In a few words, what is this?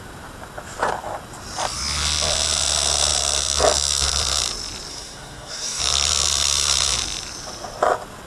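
electric motor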